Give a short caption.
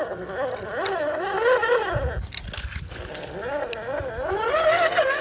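Electric motor and drivetrain of an RGT EX86100 V2 RC crawler whining as it drives through mud, the pitch rising and falling over and over with the throttle.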